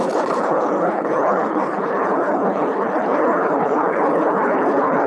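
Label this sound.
camera zoom motor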